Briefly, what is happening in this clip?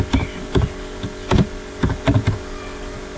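Computer keyboard being typed on: a run of short key clicks at an uneven pace.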